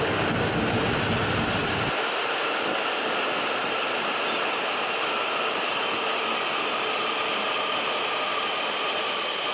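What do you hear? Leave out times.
E5-series and E6-series Shinkansen trainset moving slowly along the platform.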